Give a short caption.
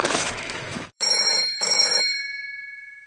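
Rotary-dial telephone's bell ringing.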